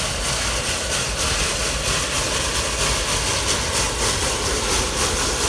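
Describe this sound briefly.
Heisler geared steam locomotive working.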